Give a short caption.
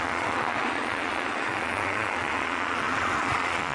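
A motor vehicle's engine running nearby with a steady low hum, growing louder.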